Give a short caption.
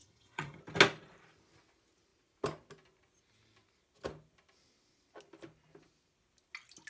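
Whetstones being swapped in a metal clamping stone holder at a wet sharpening bench: a run of hard knocks and clunks of stone against metal.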